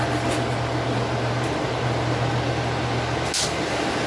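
A steady low hum of room noise, with one sharp knock about three and a half seconds in as the cardboard boxes are handled.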